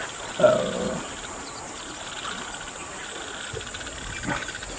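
Steady high insect whine over faint outdoor ambience, with a short animal call about half a second in.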